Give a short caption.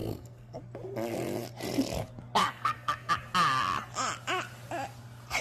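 Laughter in short bursts, a baby's giggles and babble among it.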